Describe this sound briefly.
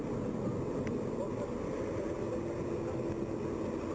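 Landing catamaran's engines running with a steady low rumble as the craft backs off the beach through shallow water.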